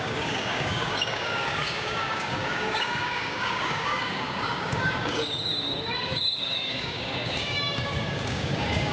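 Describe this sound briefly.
Voices talking and calling out in a large gym, with a ball bouncing on the hardwood floor now and then.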